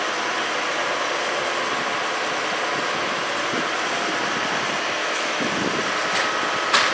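Crane hoisting a THW work boat on a chain, its machinery running with a steady even noise, and two sharp metallic clicks near the end.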